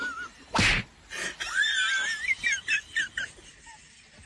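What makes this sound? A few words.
cat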